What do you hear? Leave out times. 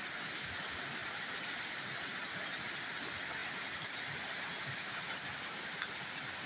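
Small waterfall rushing white through narrow chutes in layered bedrock.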